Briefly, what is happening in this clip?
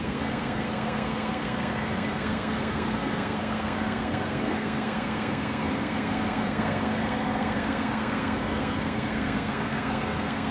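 Automatic horizontal baler running as it compresses shredded paper.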